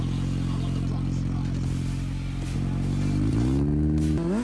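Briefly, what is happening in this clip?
Kawasaki Z900's inline-four engine idling steadily through an SC Project CR-T slip-on exhaust.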